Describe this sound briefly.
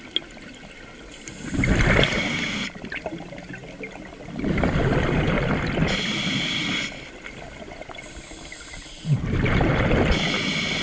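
Scuba breathing through a regulator underwater.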